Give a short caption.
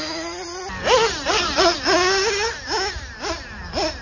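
Small nitro-fuelled two-stroke engine of an RC monster truck revving hard, its high whining pitch rising and falling again and again as the throttle is worked.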